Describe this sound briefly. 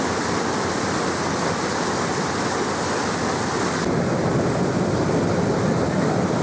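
Passenger boat under way: a steady rushing of churned water from its wake over the constant drone of its engine.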